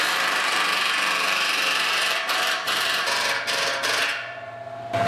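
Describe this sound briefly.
Hand tools clicking and knocking as a mechanic works under a car on its exhaust, a few sharp clicks over a steady tonal background.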